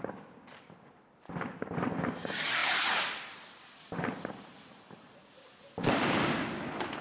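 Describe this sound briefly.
100-gram firework rockets going off.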